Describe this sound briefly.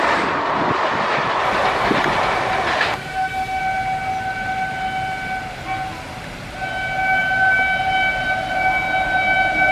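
Passenger coaches of an Indian Railways express behind a WAP-7 electric locomotive running across a steel girder bridge.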